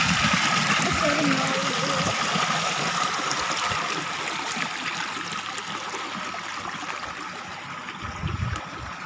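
A steady rush of water pouring from a concrete outlet and splashing into a tank, growing gradually fainter.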